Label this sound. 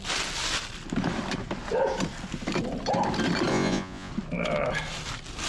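dog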